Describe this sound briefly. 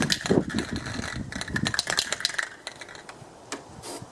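Aerosol spray paint can being shaken.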